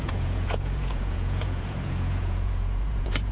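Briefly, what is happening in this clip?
Heavy diesel engine idling with a steady low hum.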